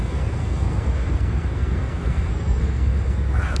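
Steady low rumble of street traffic, with a few words spoken just before the end.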